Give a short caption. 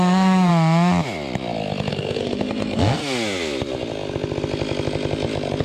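Stihl two-stroke chainsaw with an aftermarket free-flow muffler cutting through a log at full throttle, its pitch sagging and wavering under load.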